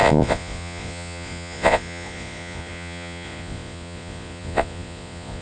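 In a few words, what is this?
RC plane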